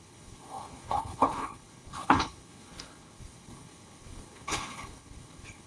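Kitchen knife slicing a red bell pepper on a wooden chopping board: a few separate sharp knocks of the blade against the board, the loudest near the end.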